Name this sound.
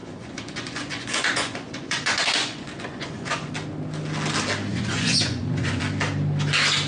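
packaging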